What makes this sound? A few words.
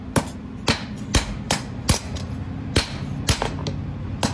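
hammer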